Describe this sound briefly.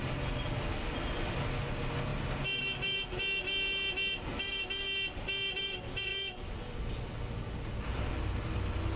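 Bus engine running and road noise heard from the driver's cab while driving, with rapid, pulsing horn toots.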